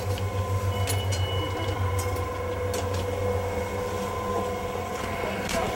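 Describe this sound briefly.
Camera being handled and covered.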